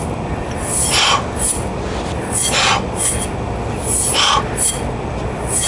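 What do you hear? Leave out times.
A woman breathing hard in a steady rhythm while swinging a mace.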